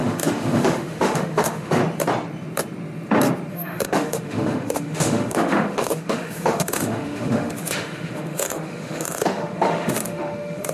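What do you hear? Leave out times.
A small hand blade cutting through the old welt stitching of a leather boot.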